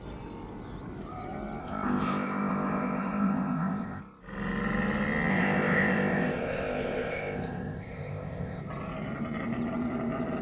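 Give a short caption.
Camel groaning and moaning: long, low, rough calls one after another, with two short breaks.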